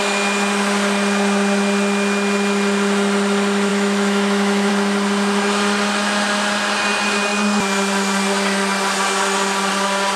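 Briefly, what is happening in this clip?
Bosch random orbital sander running steadily with a constant hum, its pad sanding surface rust off a table saw's metal table.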